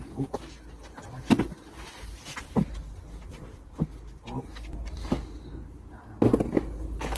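A fabric grow bag of potato soil and straw being tipped and shaken out into a plastic tub: rustling and irregular soft knocks, the loudest knock near the end.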